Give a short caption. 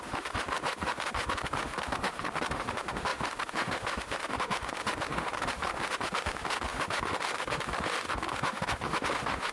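Small fishing speedboat (tarrad) running under way, its engine noise mixed with wind buffeting the microphone in rapid, uneven gusts.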